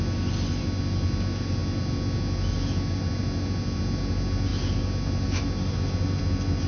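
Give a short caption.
Steady low room hum under light work noise: a foam brush dipped in a jar of Mod Podge and wiped over a small wooden sign.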